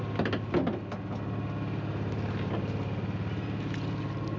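A boat's engine idling with a steady low hum. About half a second in comes a brief burst of loud splashing and knocking as the net and fish are worked over the side of the boat.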